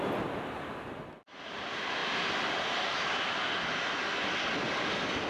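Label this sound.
jet engine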